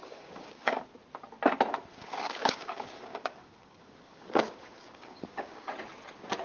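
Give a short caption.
Dry bamboo canes and leaves rustling and crackling, brushed and pushed aside at close range, in irregular bursts with several sharper snaps.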